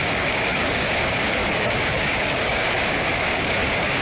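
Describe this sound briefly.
Kawasaki ER-5 motorbike on the move. First comes a loud rush of wind and road noise.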